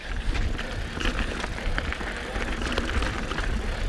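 Trek Roscoe 8 mountain bike rattling over a rocky dirt trail: a steady run of clicks and clatter from the chain and frame, over a heavy rumble of wind buffeting the camera microphone.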